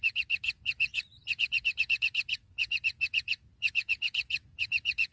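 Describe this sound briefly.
Kingfisher nestlings calling.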